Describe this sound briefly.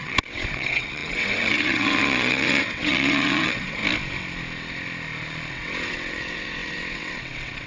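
Dirt bike engine heard from on board, revving up and easing off again and again as the bike rides through sand, with steady wind noise on the microphone.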